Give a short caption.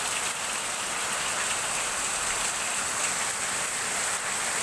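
Heavy rain falling steadily, with runoff streaming off the edge of a corrugated roof.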